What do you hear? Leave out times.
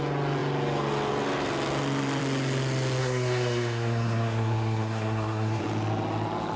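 Piper PA-46-350P Malibu Mirage's single turbocharged six-cylinder piston engine and propeller at takeoff power, growing louder as the plane comes down the runway and lifts off. The drone peaks as the plane passes.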